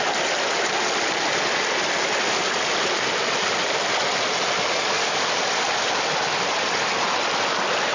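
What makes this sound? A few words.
stream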